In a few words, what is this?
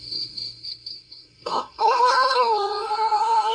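rooster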